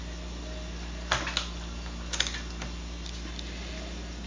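A few short, sharp plastic clicks as a ball-lock liquid-line quick disconnect is worked off the keg's liquid post, over a steady low hum.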